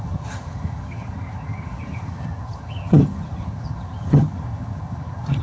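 Two sharp thumps about a second apart, a sheet holding a honeybee swarm being jolted to shake the clustered bees down into the bottom of it.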